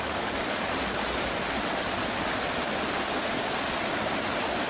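Creek water rushing over and between boulders in small cascades: a steady, loud rush of water.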